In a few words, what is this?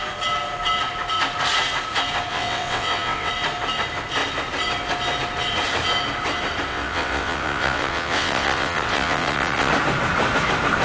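steam locomotive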